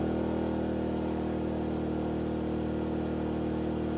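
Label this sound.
generator engine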